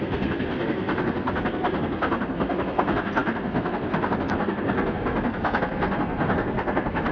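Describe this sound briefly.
BR Standard Britannia Pacific steam locomotive 70013 Oliver Cromwell working hard at speed, heard from an open carriage window: a dense, steady roar of exhaust, wheels and rushing air. Scattered sharp little clicks are char from the smokebox hitting the microphone.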